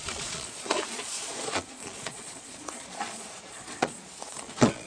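Plastic cargo-area trim on a minivan being worked loose by hand: a few separate sharp clicks and knocks, the loudest near the end.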